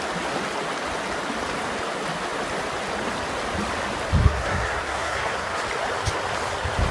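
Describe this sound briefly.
Steady rush of a shallow mountain creek running over rocks and riffles.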